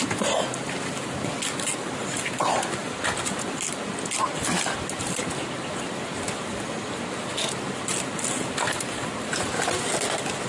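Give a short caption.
A machete blade chopping and shaving at a thin wooden stick.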